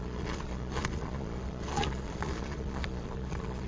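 Hands rummaging through the pockets of a fabric backpack: soft rustles and a few light clicks, over a steady low hum.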